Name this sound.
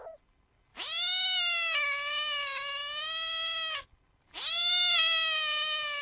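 cat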